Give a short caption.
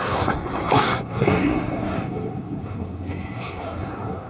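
Scattered light clicks and knocks.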